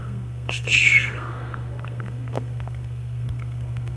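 A person's short breathy, whisper-like sound about a second in, over a faint low steady hum, with a few faint clicks.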